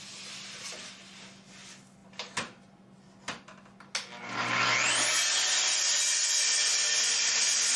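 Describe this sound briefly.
DeWalt plunge track saw cutting through a red oak panel, with the Festool dust extractor it switches on running alongside.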